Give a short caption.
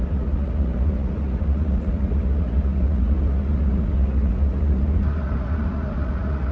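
Steady low rumble and hum of a large car ferry's engines and onboard machinery.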